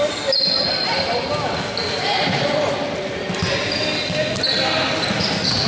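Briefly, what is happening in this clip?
Basketball bouncing on a hardwood gym floor during a game, with the voices of players and spectators carrying through the echoing hall.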